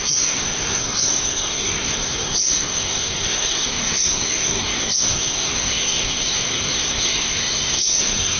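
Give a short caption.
A steady high-pitched insect drone.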